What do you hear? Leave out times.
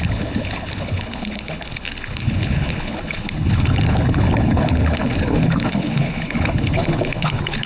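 Muffled underwater bubbling and surge heard through a camera housing.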